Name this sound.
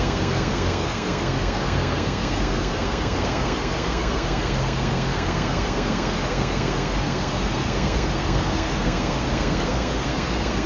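floodwater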